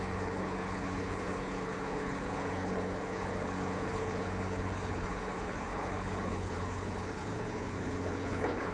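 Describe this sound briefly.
Heavy truck's diesel engine running steadily with a low hum while driving, mixed with road and wind noise picked up on the outside of the cab.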